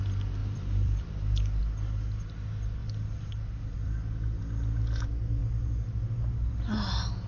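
Fishing boat engine running with a steady low drone. Near the end comes a short clunk as a ceramic mug is set down on a wooden coaster.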